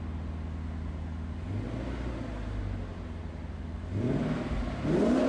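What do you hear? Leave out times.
2016 Lexus GS F's 5.0-litre V8 fires up with a flare and settles to a steady idle.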